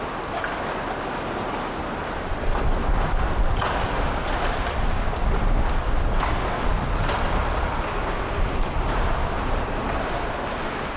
dropping ambience - abandoned, spacious hall in Trieste old port, roof full of huge holes, in- and outside rain and winds ...